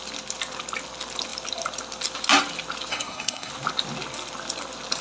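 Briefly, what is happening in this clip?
Metal ladle stirring a soupy vegetable stew in a metal wok.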